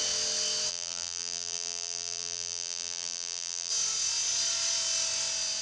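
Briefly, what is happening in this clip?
Esky Belt CP V2 electric radio-controlled helicopter spooling up from the ground.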